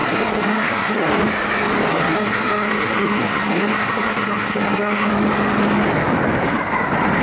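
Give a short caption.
Twin brushless electric motors and propellers of an E-flite Twin Otter RC plane in flight, heard from a tail-mounted camera, under heavy wind rush on the microphone.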